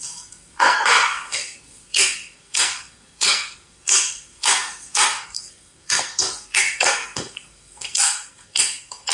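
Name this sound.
slime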